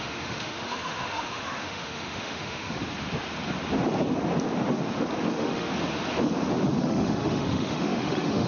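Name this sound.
rain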